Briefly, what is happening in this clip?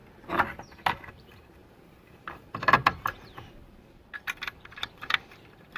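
Small metal parts being handled at a scooter engine.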